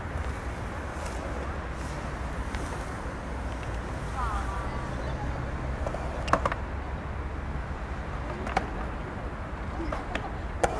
Skate Park, Nova Gorica, Slovenia - Sounds of a skater and chatting
The sound of a lonely skater in the skate park in Nova Gorica with some distant chatting.